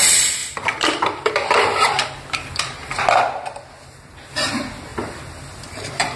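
Pressure cooker lid being unlocked and lifted off the pot: a brief hiss near the start, then scattered metal clicks and clanks of the lid and handles against the pot.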